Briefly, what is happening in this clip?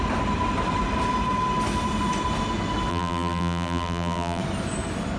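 A 7 subway train of R188 cars running along the elevated platform, its wheels clattering over the rail joints.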